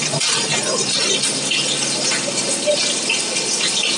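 Chopped green chili sizzling in hot tempering oil with cumin, with scattered sharp crackles and pops; the loudest pop comes about half a second in.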